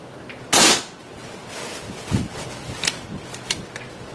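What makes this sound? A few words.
air rifle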